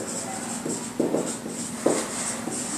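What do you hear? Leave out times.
Marker writing on a whiteboard: faint, irregular short strokes as a phrase is written out.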